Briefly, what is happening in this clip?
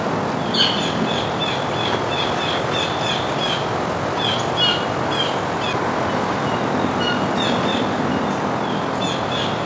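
Small birds chirping in quick runs of short high notes, over a steady outdoor background hiss.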